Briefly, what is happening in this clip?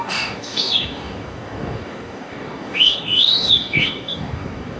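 African grey parrot whistling.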